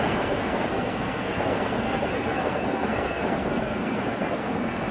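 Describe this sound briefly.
Tsukuba Express electric train running on its rails, heard from the front car behind the cab: a continuous, steady rolling noise.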